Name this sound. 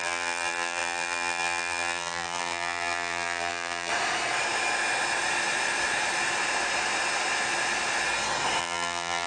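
air blower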